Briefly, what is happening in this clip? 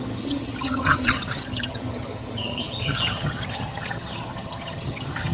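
Milk being poured from a steel tumbler into a stainless steel mixer-grinder jar of peeled almonds: a faint trickle and splash of liquid on steel and nuts.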